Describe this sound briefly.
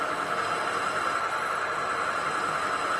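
CNC milling machine spindle running steadily while a twist drill cuts into the induction-hardened cast-iron bed of a lathe: a steady high whine over even machine noise.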